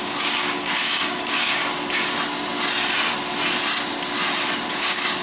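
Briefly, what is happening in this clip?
Airbrush spraying paint onto a small diecast car body: a steady hiss of air over a low steady hum.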